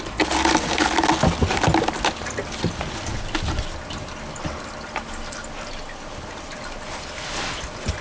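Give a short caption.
Cats moving and tussling on a carpeted cat tower.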